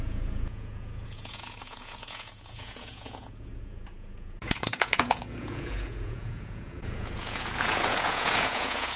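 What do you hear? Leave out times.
A car's tyres rolling over and crushing objects: several crunching, crackling passes over a low engine rumble.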